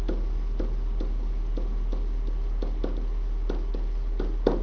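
Marker writing on a whiteboard: a run of short, irregular squeaks and taps, several a second, the loudest near the end, over a steady hum.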